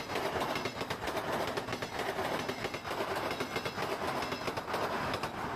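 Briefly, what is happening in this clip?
ES2G Lastochka electric multiple unit passing at speed close to the track.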